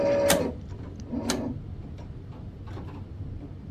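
Electric actuator driving its rod with a steady whine that stops with a click about half a second in. A few faint clicks follow, with a brief low hum around a second and a half.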